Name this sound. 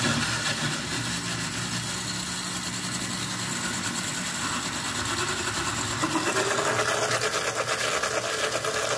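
blender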